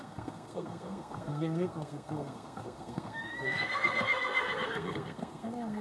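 A horse whinnying, one long high, wavering neigh starting about halfway through and lasting about two seconds, over the soft hoofbeats of a horse trotting on a sand arena.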